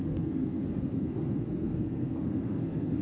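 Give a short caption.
Steady drone of a Boeing 737 airliner's jet engines and airflow, heard from inside the passenger cabin on approach, with no changes in pitch or level.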